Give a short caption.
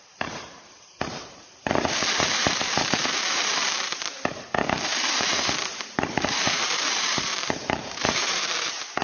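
Spook Fireworks Ballistic barrage cake firing shot after shot.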